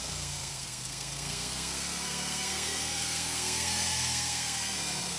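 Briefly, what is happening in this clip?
Harley-Davidson motorcycle's V-twin engine revving.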